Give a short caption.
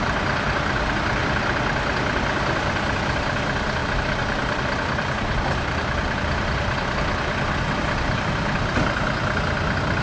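Heavy diesel truck engines running steadily.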